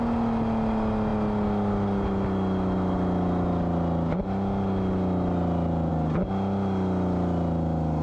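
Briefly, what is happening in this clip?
Porsche Cayman 987.2 flat-six engine through a Soul Performance valved cat-back exhaust. First it holds steady at about 4000 rpm with the exhaust valves closed.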